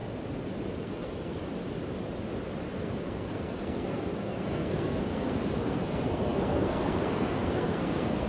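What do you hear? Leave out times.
Large ocean waves breaking.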